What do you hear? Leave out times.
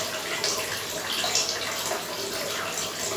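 Small garden water feature running: water steadily trickling and splashing into a shallow pond.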